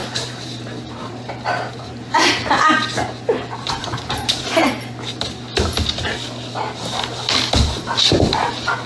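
A large dog whining and grunting while it plays over a person on the floor. Its claws click on a hardwood floor, and there are a couple of dull thumps near the end as it drops down to lie on the floor.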